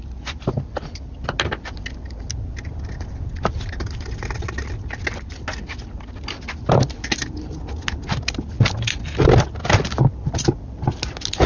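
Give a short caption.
Hand tools and metal parts clicking and clinking on a golf cart motor's end cap during reassembly.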